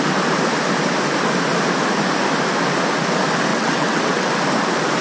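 Steady rush of a mountain stream's flowing water, an even noise with no distinct events.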